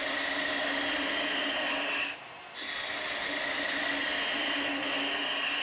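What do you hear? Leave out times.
A turning gouge cutting into maple spinning on a wood lathe, taking off waste: a steady hiss of shavings over a hum.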